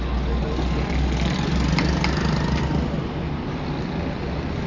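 Steady low rumble of street traffic, with two light metal clinks about two seconds in from a long metal spoon stirring in a large aluminium cooking pot.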